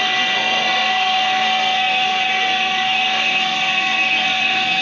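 Takisawa TC-203J CNC lathe running: a loud, steady mechanical whine with several held tones over a machine hum.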